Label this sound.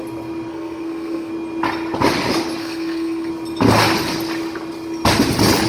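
shredder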